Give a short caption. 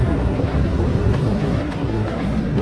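An emergency rescue vessel working through a heavy North Sea storm: a steady rumble of rough sea and wind against the ship, with scattered sharp knocks and rattles.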